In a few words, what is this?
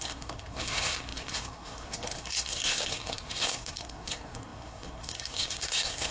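card wrapper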